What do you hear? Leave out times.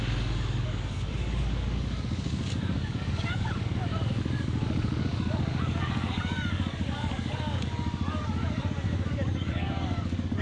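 A motorcycle engine running steadily on the move.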